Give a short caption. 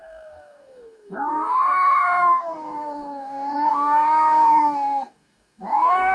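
Cats caterwauling in a standoff.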